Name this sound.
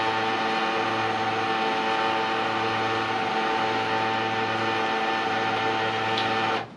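blind motor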